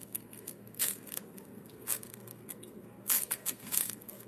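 Plastic snack wrapper crinkling in the hands, in about five short, sharp bursts roughly a second apart.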